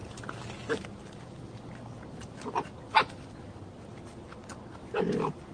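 An animal giving a few short, separate calls, with a longer one about five seconds in.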